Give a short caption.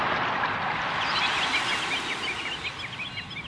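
Wetland nature ambience.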